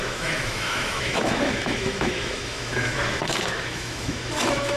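Several sharp metal clanks, with brief ringing, as steel tooling is handled and set down on a lathe and in a metal bin. A steady low machine hum runs underneath.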